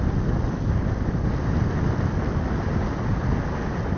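Wind buffeting the microphone in a steady low rumble, with small choppy waves washing against a rocky shore.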